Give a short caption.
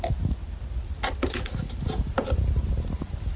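Plastic scoop scraping and tapping in a tub of protein powder and tipping powder into a plastic shaker cup: a scattered series of soft clicks and taps.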